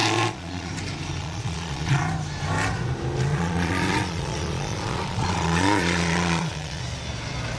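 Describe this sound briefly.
Off-road race truck engines revving hard and easing off again and again as the trucks drive around a dirt track.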